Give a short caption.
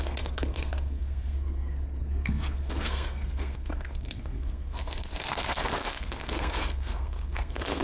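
Close-miked biting and chewing of a crunchy crocanche choux pastry with a crisp sugared crust: irregular crisp crunches throughout.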